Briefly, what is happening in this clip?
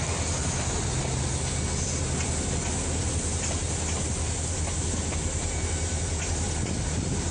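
Freight cars of a long freight train rolling past close by: steel wheels clicking over the rail joints over a steady rumble.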